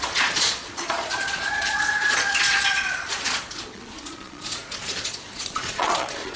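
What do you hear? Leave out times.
Plastic bags rustling and plastic toy pieces clicking as a kitchen playset is unwrapped.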